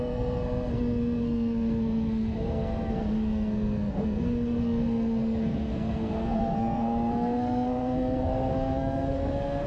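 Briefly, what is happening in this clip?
Yamaha R6's inline-four engine with an Akrapovič exhaust, heard from the moving bike at highway speed.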